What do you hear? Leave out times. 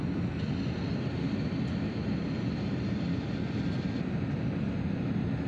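Steady jet engine and rushing-air noise inside an airliner cabin, heard at a window seat beside the wing's turbofan engine as the plane descends.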